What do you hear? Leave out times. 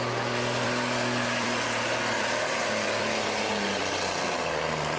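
Dodge Ram diesel pickup's engine running flat out under heavy load as it drags a pulling sled.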